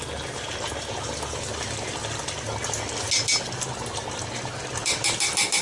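Metal spoon clinking against a large metal cooking pot: two clinks about three seconds in, then a quick run of five or six near the end, over a steady low hum.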